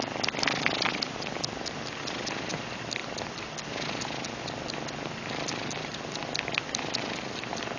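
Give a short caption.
Cat purring steadily while it suckles on a plush cushion as if nursing.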